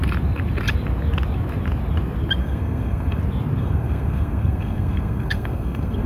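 Cats and kittens chewing dry kibble: scattered sharp crunches over a steady low background rumble, with one brief high chirp about two and a half seconds in.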